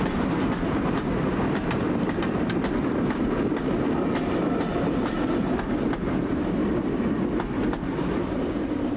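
Vintage railway passenger carriages rolling past close by, their wheels clicking over the rail joints over a steady rumble. The noise falls away near the end as the last coach clears.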